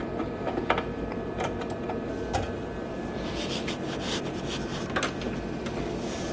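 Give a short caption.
Desktop PC running on a test power supply, its fans giving a steady whirring hum, with a few light clicks of handling. The machine starting on the test supply is the sign that its own power supply is faulty and fails to switch on.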